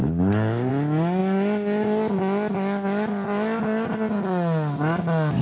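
A small hatchback rally car's engine revs up sharply and is held high and wavering for several seconds as the car, stuck in the roadside verge after going off, tries to drive out. Near the end the revs drop and blip twice, then break off into a steady rush of noise.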